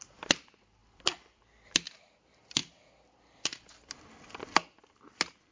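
Sledgehammer repeatedly striking a hard drive lying on concrete: about eight sharp blows, roughly one every three-quarters of a second.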